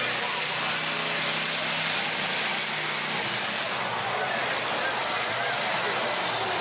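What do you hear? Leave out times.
Demolition derby car engines running and revving, their pitch stepping up and down, over the chatter of a crowd.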